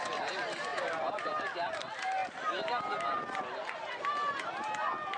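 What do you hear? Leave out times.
Children and spectators shouting and cheering around a goal in a youth football match.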